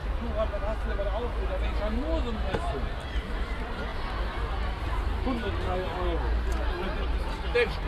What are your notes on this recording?
konversationen wartender taxifahrer an kölns touristenmeile dom - zufalls aufnahmen an wechselnden tagen, soundmap nrw: social ambiences/ listen to the people - in & outdoor nearfield recordings